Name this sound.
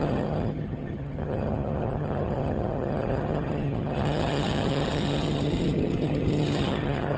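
wind noise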